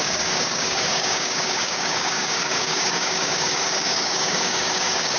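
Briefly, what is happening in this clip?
Water pouring into a koi pond, a steady splashing rush as the inflow churns the surface into foam and bubbles to oxygenate the water. A faint steady hum runs underneath.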